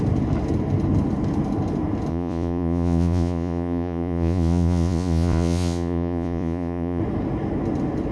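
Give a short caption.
Car driving along a road.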